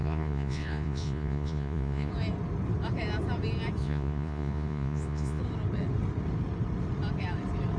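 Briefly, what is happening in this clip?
Steady road and engine noise inside the cabin of a moving car, a constant low rumble.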